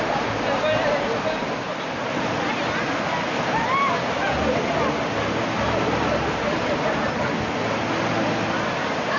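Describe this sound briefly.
Steady rush of flowing stream water, with many voices of a group of women in the water talking and calling out over it and some sloshing of water.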